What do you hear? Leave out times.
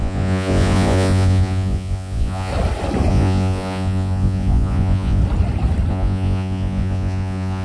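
Small waves washing in shallow surf at the water's edge, with wind buffeting the microphone as a low rumble.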